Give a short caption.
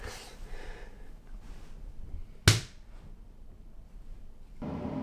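A few soft, heavy breaths.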